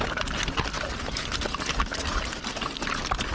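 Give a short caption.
Mountain bike rolling fast down a loose, rocky slate track: tyres crunching over stones and the bike rattling and clattering over the bumps, with a steady wind rumble on the microphone.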